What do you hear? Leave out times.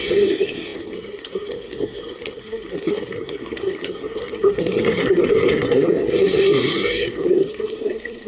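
A scuba diver breathing underwater through a regulator.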